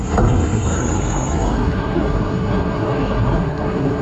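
Dubai Metro train carriage running, a steady low rumble of the train in motion. There is a single knock about half a second in and a thin high whine over the first two seconds.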